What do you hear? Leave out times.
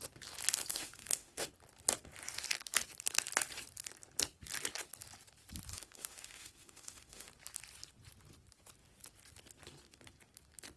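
Hands squishing, stretching and folding a clear slime mixed with foam beads and glitter: irregular sticky crackling and popping, with a couple of short quiet pauses.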